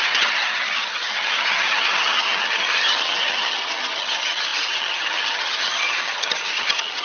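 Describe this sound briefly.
G scale model train running along the garden track: a steady rolling rattle of wheels on rail, with a few sharp clicks.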